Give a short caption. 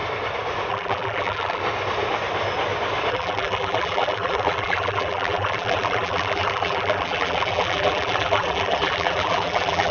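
Steam locomotive hauling a passenger train, its exhaust and rolling wheels growing steadily louder as it approaches.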